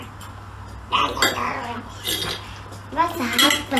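Metal forks clinking and scraping against a dish as food is picked up, in several short knocks, the loudest near the end. A child's short vocal sound comes in near the end.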